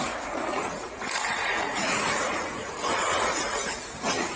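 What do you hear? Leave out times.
Ice hockey skates scraping and carving on the ice in repeated swells as the player strides and turns, with a few sharp clicks of the stick on the puck.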